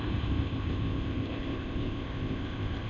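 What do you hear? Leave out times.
Steady low rumble of railway locomotives running close by, a diesel locomotive and a steam tank engine.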